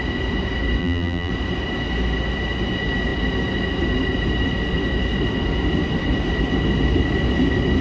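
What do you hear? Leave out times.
Long Island Rail Road electric train pulling into an underground station platform.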